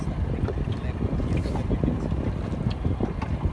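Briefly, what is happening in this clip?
Wind buffeting the microphone on open water: a steady, gusty, low noise with no engine heard.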